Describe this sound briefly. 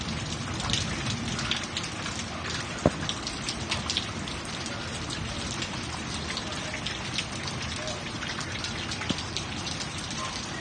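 Steady rainfall at night, individual drops ticking on hard surfaces over a continuous hiss of rain.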